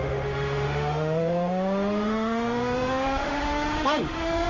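Yamaha R6's inline-four engine pulling away under throttle, its pitch climbing steadily as the bike accelerates. Near the end the note briefly swoops down and back up.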